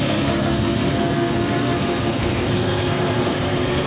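MCW Metrobus double-decker's Cummins diesel engine running steadily as the bus drives along, a continuous drone with a whine held over it.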